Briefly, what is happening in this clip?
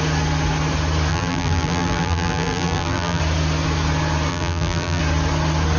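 Motorboat engine running steadily at speed while towing, a constant low drone, with the rush of water from the wake.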